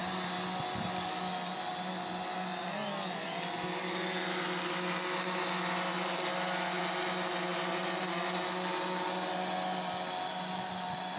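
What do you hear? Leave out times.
Quadcopter drone's propellers buzzing as it flies low and manoeuvres, several motor tones wavering in pitch.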